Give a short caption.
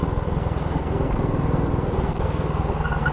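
Motorcycle engine running steadily at road speed.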